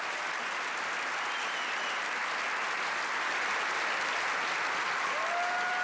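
Theatre audience applauding, a steady dense clapping. A single held note rises in near the end.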